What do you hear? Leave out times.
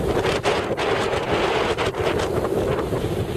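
Strong wind blowing across the microphone, a loud, steady rush with low buffeting. This is the slope wind that holds the glider up.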